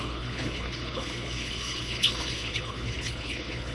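Steady low electrical hum with faint soft clicks, and one sharper click a little past halfway.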